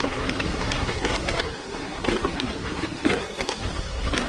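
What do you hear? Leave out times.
Wind rumbling on the microphone of a riding mountain bike while the bike rattles over rough trail, with frequent short knocks from bumps.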